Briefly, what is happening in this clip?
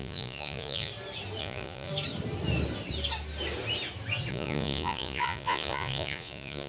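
Birds calling in the background: scattered short chirps.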